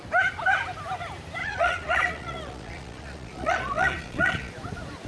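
A beagle barking in short, high yips while running an agility course, in bunches of two and three, about seven in all.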